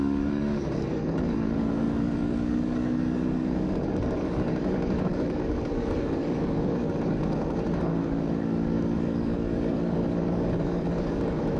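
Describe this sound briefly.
1972 Yamaha RT2 360's single-cylinder two-stroke engine running under way.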